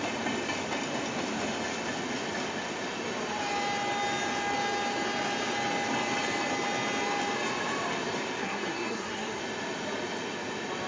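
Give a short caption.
An Indian Railways passenger train of Humsafar coaches rolling past with a steady rumble of wheels on rail.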